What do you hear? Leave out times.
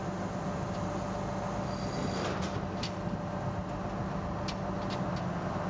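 Liebherr LRB125 piling rig's diesel engine running steadily while its hydraulics raise the mast from inclined to vertical.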